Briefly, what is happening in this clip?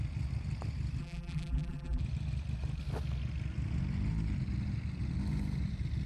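Wind buffeting the microphone: a steady, gusty low rumble.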